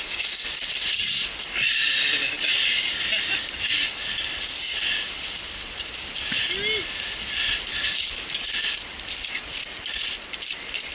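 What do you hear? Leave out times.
Mud-caked mountain bike being handled and scraped clean by gloved hands.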